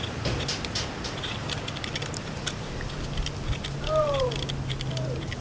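Vegetable peeler scraping the skin off a raw tomatillo: faint, quick little scrapes and clicks. Two brief falling squeaks are heard about four and five seconds in.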